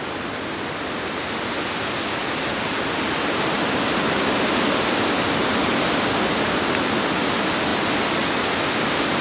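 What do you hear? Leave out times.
Wind blowing through forest trees.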